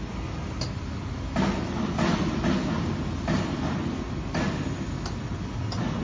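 Spiral orbit bending machine running, its rollers curving an aluminium profile into a ring: a steady low rumble with repeated louder surges about once a second and a few sharp clicks.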